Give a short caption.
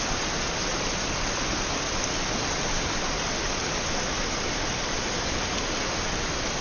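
Shallow river running over rocks: a steady rush of flowing water.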